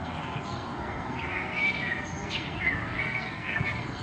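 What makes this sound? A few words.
bird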